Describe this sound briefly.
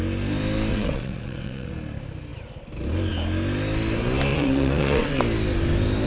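Motorcycle engine revving and accelerating hard in two bursts, the pitch climbing and falling, as the rider pulls a wheelie.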